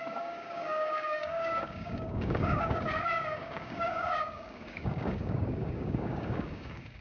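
Mountain bike disc brakes squealing in a steady, slightly wavering tone during a downhill run. The squeal stops about four seconds in. From about one and a half seconds in, tyres rumble over the dirt trail under it.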